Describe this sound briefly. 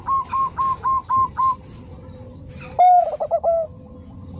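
Zebra dove (perkutut Bangkok) cooing.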